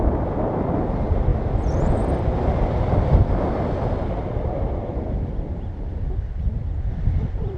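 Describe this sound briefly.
Wind rushing over an action camera's microphone during a tandem paraglider flight, loud and rising and falling in gusts.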